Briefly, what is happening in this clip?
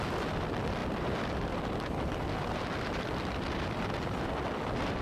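Loud, steady wind noise buffeting the microphone while riding pillion on a moving scooter, with the road and engine rumble underneath.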